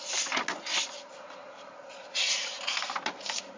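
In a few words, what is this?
paper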